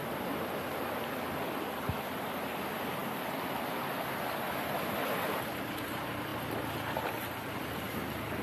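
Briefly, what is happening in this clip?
A small mountain stream rushing and splashing over rocks, a steady rush of water, with a couple of faint knocks.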